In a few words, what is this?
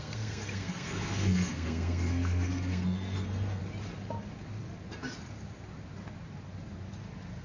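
traffic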